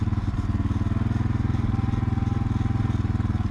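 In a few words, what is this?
engine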